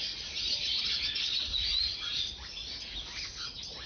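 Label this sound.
bird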